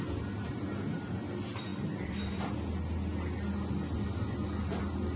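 Film lamination machine running: a steady low hum of its motor and rollers, with a few faint clicks.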